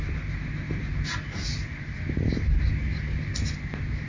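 Wax crayon scratching on paper in a few short colouring strokes, with one soft low thump a little past halfway.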